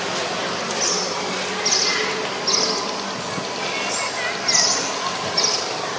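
Steady insect buzzing in woodland, with five short high chirps scattered about a second apart.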